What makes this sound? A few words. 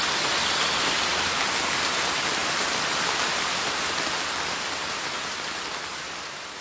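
rain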